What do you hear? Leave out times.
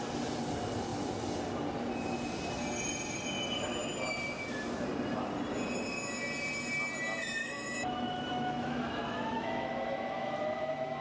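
JR Kyushu 813 series electric train pulling into the platform and braking, with wheel squeal and several steady tones.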